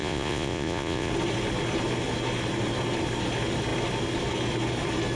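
Steady rush of running water with a low, even hum beneath it.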